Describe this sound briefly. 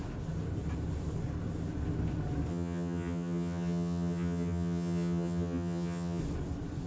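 Westinghouse overhead traction elevator car travelling upward.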